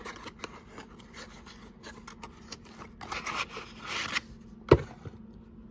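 Cardboard toy-car box being handled and opened: light scratchy rustling and scraping of cardboard as the inner plastic tray is worked out, heaviest a little past the middle, with one sharp click about five seconds in.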